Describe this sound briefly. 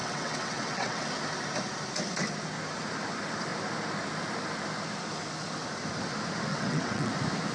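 Cars passing close by on the road, a steady rush of tyres and engines.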